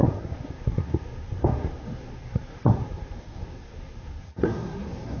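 Distant shotgun fire from duck hunters across the lake: about nine scattered reports in quick, irregular succession, each with a short echo, over light wind on the microphone.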